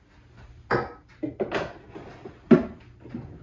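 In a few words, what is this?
air fryer trays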